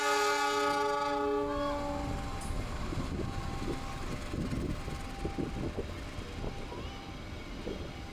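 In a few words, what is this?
freight train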